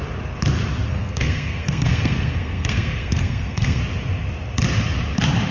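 Basketball dribbled on a hardwood gym floor, a sharp bounce about every half second to second, unevenly spaced as the player drives toward the basket, in a large gymnasium.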